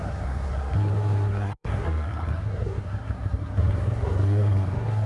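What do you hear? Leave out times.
CFMoto ZForce 950 Sport side-by-side's V-twin engine running, its speed rising and falling as the machine is driven up onto a tilted utility trailer.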